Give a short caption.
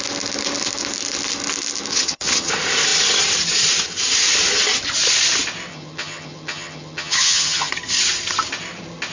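Angle grinder with an abrasive disc grinding a leaf-spring steel knife blade: a steady grinding hiss with a high whine.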